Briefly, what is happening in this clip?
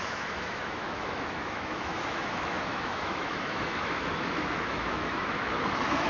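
City street traffic: cars and trams passing on a wide avenue.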